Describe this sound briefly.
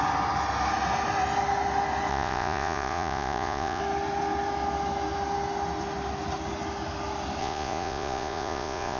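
Tractor engine and towed pumpkin harvester running steadily in the field, with a few steady whining tones held over the machinery noise.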